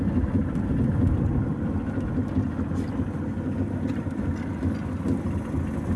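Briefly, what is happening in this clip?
A small open boat's motor running steadily under way.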